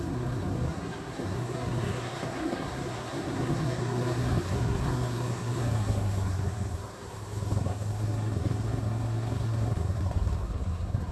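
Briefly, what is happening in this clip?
ATV engine running steadily at low trail speed, its note easing off and picking back up a few times with the throttle.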